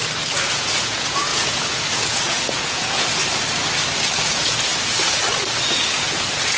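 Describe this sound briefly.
Steady outdoor background hiss with scattered faint clicks and rustles.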